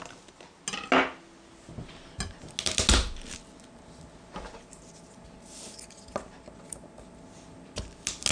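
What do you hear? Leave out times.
Dry red onion skin crinkling as it is peeled.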